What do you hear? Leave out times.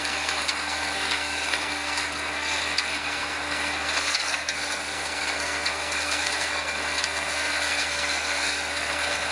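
Massey Ferguson 6485 tractor running steadily under load, driving a side-arm flail hedge cutter whose head is chewing through hedge growth.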